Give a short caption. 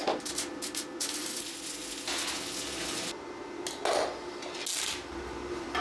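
Abrasive cut-off saw (chop saw) cutting through steel bar.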